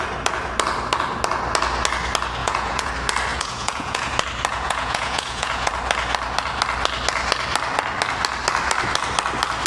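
One person clapping their hands in a steady, even rhythm, about three claps a second, with a steady hiss behind it.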